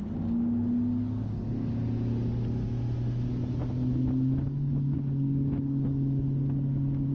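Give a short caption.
Bass boat outboard motor running under way.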